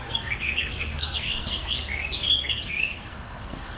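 Small birds chirping, a quick run of short rising and falling calls that thins out near the end.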